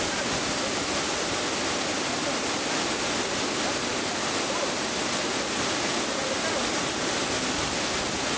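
Waterfall pouring into a rock pool: a loud, steady rush of falling water.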